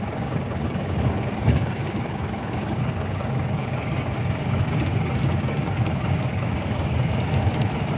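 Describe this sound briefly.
Steady engine and road rumble heard from inside a moving vehicle.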